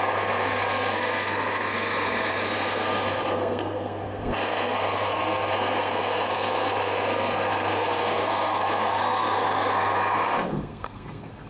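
Tricity Bendix AW1053W washing machine filling with water for the rinse: a steady rush of water through the inlet with a low hum beneath it. It breaks off for about a second early in the fill, resumes, then stops shortly before the end.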